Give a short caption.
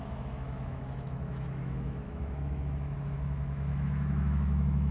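The tail of a Sentry 16V1T-B rotating tornado siren.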